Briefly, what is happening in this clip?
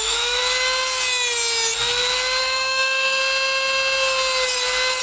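Mini rotary tool (Dremel-type) with a cut-off disc whining at high speed as it cuts through the protruding end of a metal screw.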